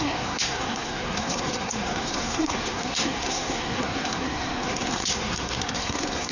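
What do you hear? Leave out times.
Irregular crackling and small snaps of adhesive tearing as a phone's LCD display module is peeled off its metal midframe.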